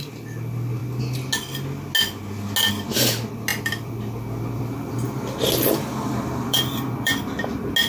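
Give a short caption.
Dishes and cutlery clinking.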